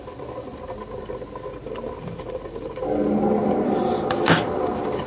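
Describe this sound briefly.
Steel tweezers setting a cut opal down in a plastic gem box: soft handling noise.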